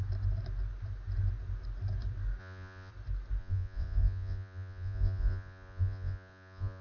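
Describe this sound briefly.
Magnetic X-Man Galaxy Sculpted megaminx being turned fast in a speedsolve: quick, irregular plastic clicking and clacking of the faces, over a low, uneven rumble of handling knocks.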